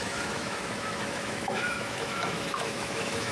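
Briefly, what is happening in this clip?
Water poured from a plastic cup into a hot wok of browned pork pieces, with a steady splashing and hiss from the pan.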